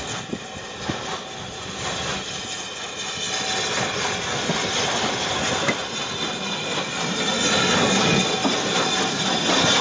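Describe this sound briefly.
BR Standard Class 4MT 2-6-0 steam locomotive No.76017 drawing in and passing close by, with steam hissing as it goes alongside. Its goods wagons follow, rolling past with a steady rumble and their wheels clacking over the rail joints, growing louder.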